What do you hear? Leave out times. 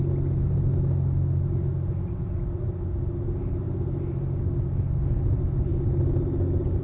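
A steady low droning rumble made of several held low tones, like a motor or equipment hum, with a few faint short high chirps scattered through it.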